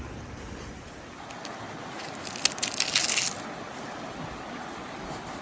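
Kitchen knife slicing cherry tomatoes on a wooden cutting board: a quick run of crisp cuts and taps a little before halfway through, over a steady rushing background noise.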